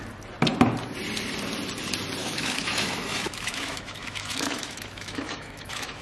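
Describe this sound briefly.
Crinkling and rustling handling noise.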